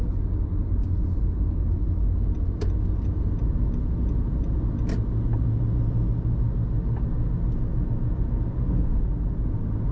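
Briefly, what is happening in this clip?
Car on the move.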